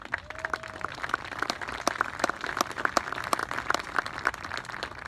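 Audience applauding: scattered hand claps that thicken after a second or so, then thin out near the end.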